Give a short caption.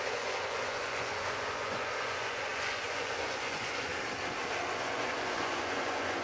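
The twin rear-mounted General Electric CF34 turbofans of a Bombardier CRJ-900ER running as the jet heads down the runway for takeoff: a steady jet whine and rushing noise.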